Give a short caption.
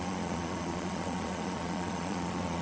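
Detroit Diesel engine running steadily, driving a large circular sawmill blade.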